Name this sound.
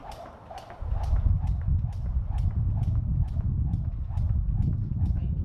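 jump rope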